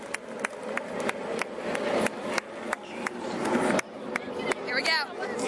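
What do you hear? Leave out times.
IndyCar race cars' Honda V8 engines running on the oval.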